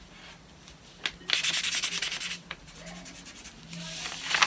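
Felt-tip markers scratching and rubbing on paper in quick strokes, in two spells: one starting about a second in and another near the end.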